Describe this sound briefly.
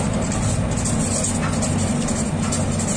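Felt-tip pen writing on paper: a run of faint, quick, irregular strokes over a low steady hum.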